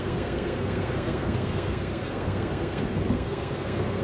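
Steady wind rushing over the microphone and water noise around a sailing catamaran under way, with a low, even hum beneath, most likely its engines turning slowly.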